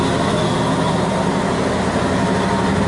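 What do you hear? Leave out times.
Heavy truck's diesel engine idling close by, a steady fast chatter.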